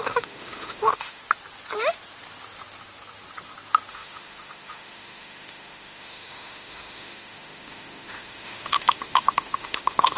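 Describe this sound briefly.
A wooden stick stirring wet plaster of Paris in a cut-off plastic bottle, scraping and knocking against the bottle's walls.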